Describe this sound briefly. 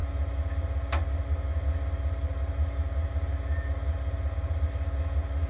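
Heavy truck engine idling steadily, a constant low rumble, with five sharp clicks spread through it.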